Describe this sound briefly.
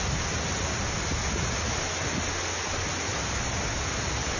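Steady rushing roar of water sheeting down the tall walls of the Gerald D. Hines Waterwall fountain.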